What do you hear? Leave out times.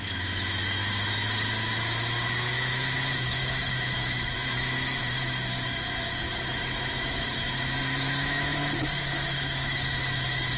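Formula Ford racing car's engine at speed, heard from the cockpit, its pitch climbing and dropping again and again as the car accelerates and slows for the corners. A steady high whine sits above the engine note.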